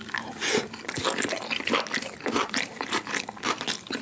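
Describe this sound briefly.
Close-miked chewing of a chewy rice-paper wrap of spicy fire noodles with enoki mushrooms.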